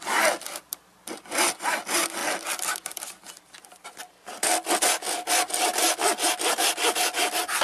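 Hand saw cutting through an old plastic and rubber VR6 PCV breather hose assembly, back and forth. The first strokes are uneven and halting; from about four and a half seconds in they turn quick and even until the cut is finished.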